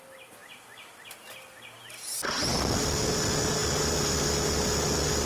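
A bird's quick series of about seven chirps. About two seconds in, a loud steady hiss cuts in with a high whine and a lower hum over it: the audio of the wireless mini camera's radio feed, carrying the electric motors of the coaxial RC helicopter it is mounted on.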